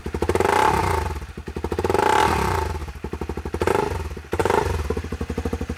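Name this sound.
motorcycle engine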